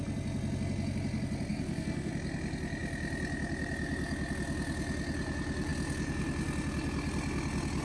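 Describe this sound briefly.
Lifted GMC pickup's Duramax diesel engine running at low speed as the truck reverses slowly.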